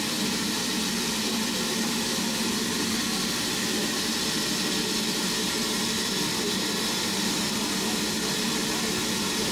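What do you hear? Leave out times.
Steam locomotive standing at the head of its train, giving off a steady, loud hiss of escaping steam with no chuffing.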